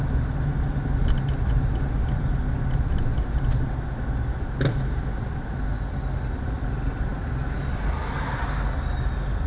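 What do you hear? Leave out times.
Car driving at steady speed, heard from inside the cabin: a continuous low engine and road rumble.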